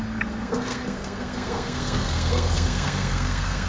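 Street traffic noise, with a motor vehicle's engine running steadily as a low rumble.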